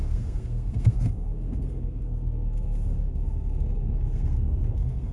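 Low, steady rumble of a car heard from inside the cabin while driving: engine and road noise. A few faint clicks come about a second in.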